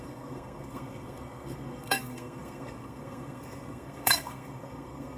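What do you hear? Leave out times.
Metal spoon clinking and scraping against a glass bowl of noodles now and then, sharp separate clinks over a steady low hum.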